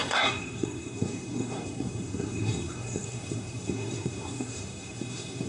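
A metal utensil clanks twice against a wok right at the start, then bean sprouts cook in the hot wok with a low steady sound and faint scattered crackles.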